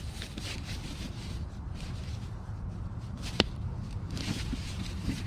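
Cloth helmet bag rustling and rubbing as it is worked off a helmet by hand, over a steady low rumble. There is one sharp click a little past halfway and a louder rustle near the end.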